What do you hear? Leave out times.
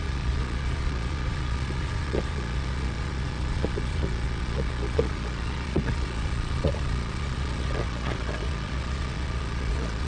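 Portable generator engine running steadily, powering a honey pump that pushes corn syrup through a hose into the beehives.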